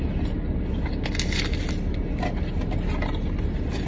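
Paper burger wrapper crinkling and rustling in the hands in irregular bursts from about a second in, over a steady low hum inside a car.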